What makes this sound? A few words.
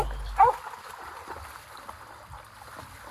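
dog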